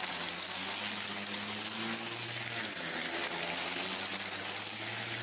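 Lawn mower running over a pile of dry leaves and shredding them into mulch, with a steady hiss over the engine note. The note shifts about two and a half seconds in and again near the end as the mower works back and forth over the pile.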